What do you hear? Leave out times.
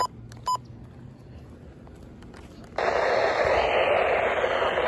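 Midland weather alert radio.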